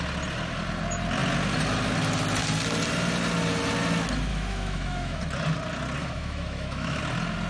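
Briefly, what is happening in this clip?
John Deere tractor's diesel engine working hard as its front blade pushes against a tree stump, the engine speed rising and falling several times under the load. A few sharp cracks stand out above the engine.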